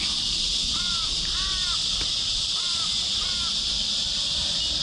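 A bird calling about six times in short, arched calls over a steady high hiss and a low rumble.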